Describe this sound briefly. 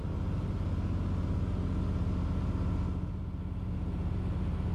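Heavy-haul truck's diesel engine running steadily under an oversize wind-tower load.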